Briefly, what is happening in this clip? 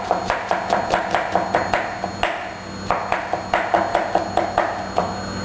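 Sharp kitchen knife finely chopping vegetables on a cutting board.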